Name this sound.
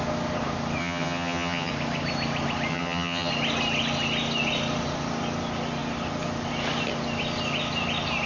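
sheep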